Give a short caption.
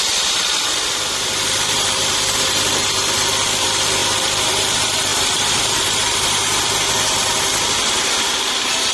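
Band sawmill's blade cutting through a teak log, a steady high-pitched hiss of sawing.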